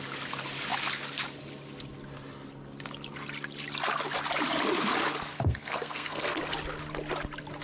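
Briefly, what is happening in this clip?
Water splashing and sloshing in bursts as someone wades and works a net trap in shallow, muddy river water. Under it runs the steady low hum of an idling boat engine.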